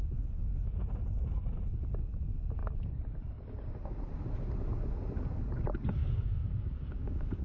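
Wind rushing over the microphone of a camera held out in flight on a tandem paraglider: a loud, steady low rumble of buffeting.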